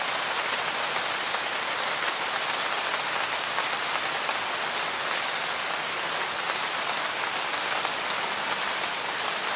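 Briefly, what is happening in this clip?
Steady rain falling on a surface, an added rain-sounds ambience track.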